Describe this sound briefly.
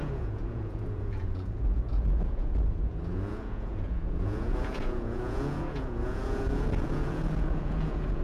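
Opel Calibra's engine heard from inside the cabin, driven hard and revving up and down over and over, its pitch rising and falling with throttle and gear changes.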